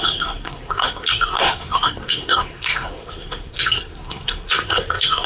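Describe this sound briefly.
A person chewing and biting grilled chicken close to the microphone: many short, wet mouth clicks and smacks at an uneven pace.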